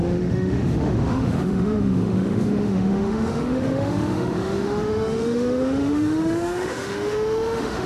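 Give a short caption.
Motorcycle engine accelerating hard. Its pitch climbs, drops back at each gear change and climbs again.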